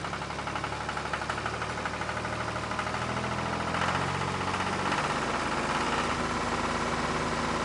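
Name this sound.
tractor engine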